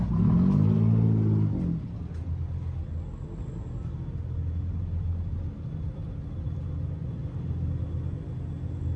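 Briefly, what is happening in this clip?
Street traffic with a constant low engine rumble.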